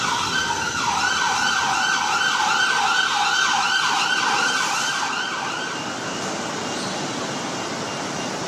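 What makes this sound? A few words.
light rail train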